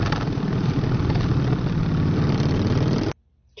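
Harley-Davidson V-twin motorcycle engine running steadily while riding, with road and wind noise; it cuts off abruptly a little over three seconds in.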